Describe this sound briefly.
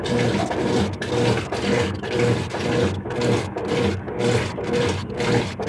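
Brastemp BWK12 top-loading washing machine agitating.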